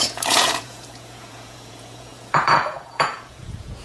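Chopped carrots tumbling off a ceramic bowl and splashing into a pot of broth, then a few sharp clinks of dishes about two and a half seconds in.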